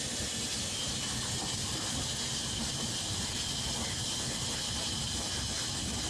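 Front-loading washing machine running, its drum turning the wash with a steady hiss.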